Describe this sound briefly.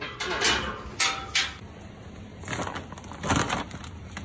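Rustling and crinkling of a feed bag being handled and opened, in a string of short scraping bursts.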